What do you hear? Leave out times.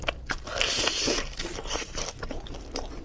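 Close-miked eating of sauce-coated fried chicken: crisp bites and wet, sticky chewing with many small clicks, broken by a few longer, louder crunches.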